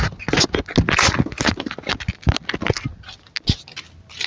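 Hand-held phone handling noise and footsteps: a rapid, irregular run of scrapes and clicks, several a second, thinning out and getting quieter near the end.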